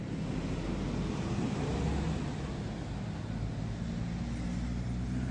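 City bus engine running as the bus pulls past and drives off along the terminal lane, a steady low engine note with road noise that grows a little louder about one and a half seconds in.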